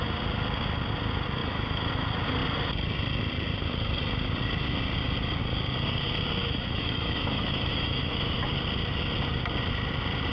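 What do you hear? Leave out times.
Off-road motorcycle engine running at riding speed under a steady rush of wind noise on a helmet-mounted microphone.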